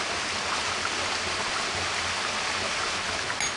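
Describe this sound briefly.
A stream running steadily.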